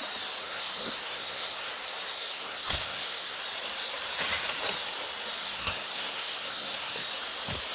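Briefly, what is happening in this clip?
Steady high-pitched insect chorus. It is broken by scattered knocks and taps, two of them sharp and loud.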